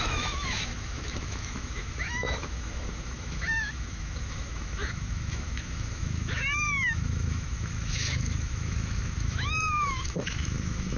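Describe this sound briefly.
One-week-old Himalayan kittens mewing.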